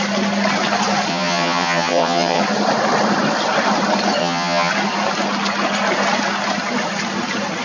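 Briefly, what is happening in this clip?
Steady rushing outdoor noise, water-like, with a low steady hum beneath it and a few faint high chirps.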